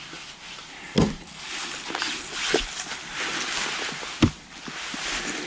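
Gränsfors Bruks large splitting axe striking wood on a chopping block: two heavy chops about a second and a half apart, then a lighter knock near the end.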